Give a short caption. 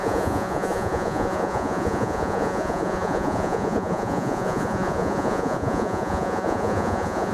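Steel wheels of a long freight train's cars rolling steadily over a low railway bridge: a continuous, even noise with no let-up as double-stack container cars, autorack cars and tank cars pass.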